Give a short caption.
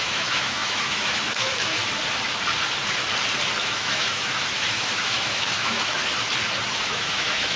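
Steady splashing and pattering of pool water.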